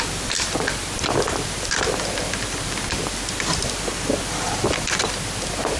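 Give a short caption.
Scattered light clicks and taps.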